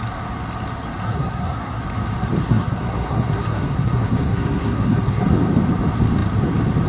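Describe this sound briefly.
Wind rushing over a handlebar-mounted camera's microphone, mixed with a bicycle's tyres rolling on wet pavement, growing steadily louder as the bike picks up speed.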